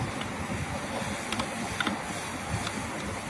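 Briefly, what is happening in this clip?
Small hand chisel cutting and scraping into carved wood, giving a few light clicks over a steady hiss.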